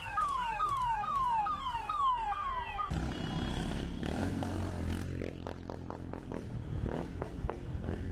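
Escort vehicle siren sounding a fast yelp, a falling sweep repeated about three times a second, which cuts off a little over two and a half seconds in. It is followed by the rumble of vehicle engines passing.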